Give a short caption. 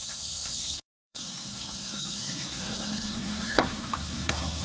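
Poultry pen sound: scattered short peeps and clucks from silkie chickens and young turkeys over an open-air hush, with a few knocks and rustles from handling.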